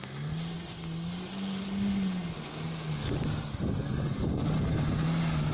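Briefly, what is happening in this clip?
Toyota Kijang Innova engine working under load as the car ploughs through deep mud, its pitch wavering up and down with the throttle and growing louder as it approaches.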